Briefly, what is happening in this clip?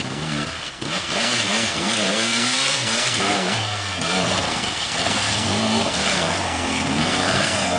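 Enduro motorcycle engines, more than one, revving in short repeated bursts with the pitch rising and falling as the bikes work over rocks.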